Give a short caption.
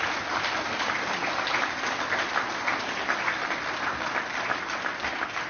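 An audience applauding.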